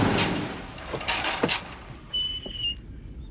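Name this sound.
vehicle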